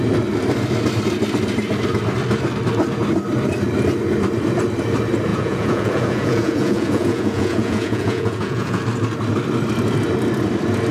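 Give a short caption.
Stainless-steel passenger cars of VIA Rail's 'The Canadian' rolling past on the track: a steady, loud rumble of wheels on rail.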